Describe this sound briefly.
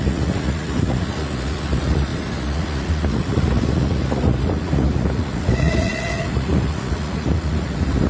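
Onboard rumble of a train running along the track, with wind buffeting the microphone.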